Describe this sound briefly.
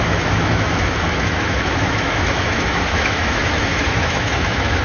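Lionel O-27 Alco diesel model train running on its track.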